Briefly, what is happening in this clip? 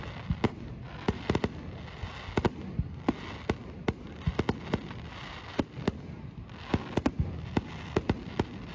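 A fireworks display going off.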